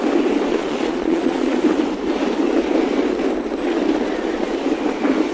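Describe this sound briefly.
Wind and spinning wind turbines: a steady rushing noise.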